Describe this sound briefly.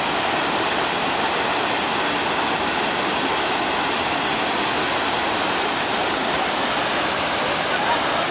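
Water falling in a wide sheet over the crest of a low dam and churning over the rocks below, a steady, unbroken rush.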